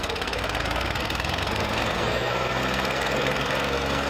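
Diesel tractor engines running hard under heavy load as tractors pull against each other in a tug-of-war. A loud, steady drone that settles onto a steady pitch about halfway through.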